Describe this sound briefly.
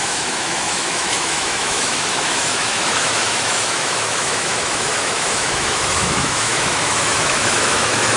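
Water rushing steadily down a small rocky cascade in a stream.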